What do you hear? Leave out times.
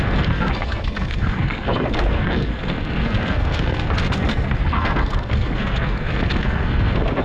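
Wind buffeting the microphone over the rumble of a mountain bike's tyres on a rough dirt singletrack, with frequent rattles and knocks from the bike as it bounces over rocks and bumps.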